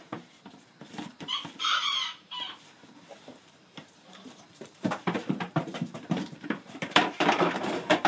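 An animal calling, with one loud wavering call about one and a half seconds in. From about halfway, rapid clattering and knocking joins in and grows louder toward the end.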